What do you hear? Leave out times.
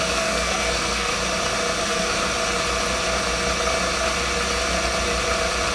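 Vertical milling machine running with a steady motor hum and spindle whine.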